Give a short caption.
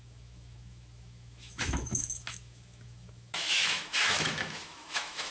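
A cat pawing at a sliding closet door.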